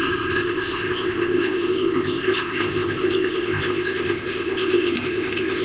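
A steady droning hum that holds unchanged throughout, with a couple of faint clicks near the end.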